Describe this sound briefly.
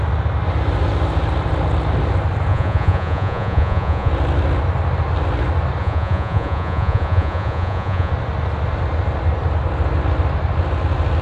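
Diesel engine of a forestry machine with a hydraulic crane running steadily while the crane works a load of branches. A slightly higher hum comes and goes several times over the steady low drone.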